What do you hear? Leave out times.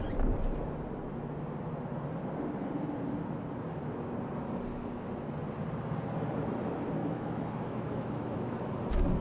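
Rotary carpet-cleaning machine running steadily, its pad spinning on the carpet with a constant motor hum.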